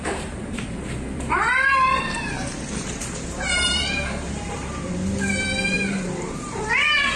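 Persian cat meowing four times, short meows about one and a half to two seconds apart, the first, about one and a half seconds in, the loudest.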